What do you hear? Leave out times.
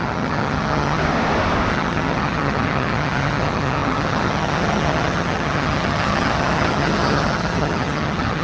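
City street traffic: cars passing on the road one after another, their engine and tyre noise swelling and fading in a steady rush.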